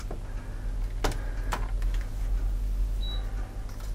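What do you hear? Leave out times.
Scattered light clicks and knocks of hands handling the plastic chassis and parts of a Sharp VZ-3000 vertical record player, over a steady low hum.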